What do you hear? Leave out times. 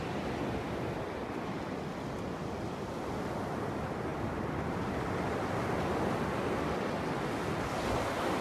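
North Sea surf breaking on a sandy beach.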